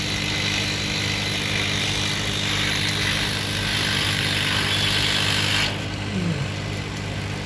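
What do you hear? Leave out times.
Steady hiss over a low hum from a hot-air rework tool blowing on a projector main board to desolder a chip.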